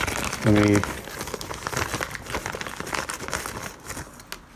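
Plastic parts bag holding a replacement antenna crinkling as it is handled, a run of irregular crackles that thin out near the end.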